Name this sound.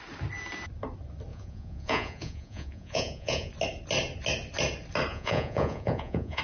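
knife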